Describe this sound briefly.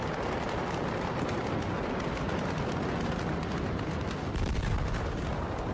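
Aftermath of a massive explosion.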